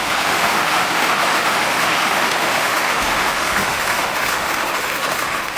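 Theatre audience applauding steadily, a dense crowd of claps that eases off slightly near the end.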